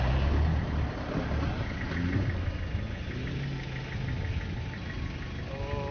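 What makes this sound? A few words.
4WD engine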